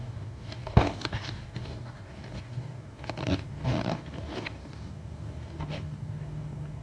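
Plastic DVD cases being handled and opened: a sharp click about half a second in, a few lighter clicks, and a short burst of plastic clatter and rustling around the middle, over a faint low hum.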